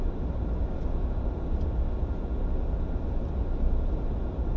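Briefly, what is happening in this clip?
Heavy truck driving at a steady pace: a continuous deep engine and road rumble that holds level, with no rise or fall in pitch.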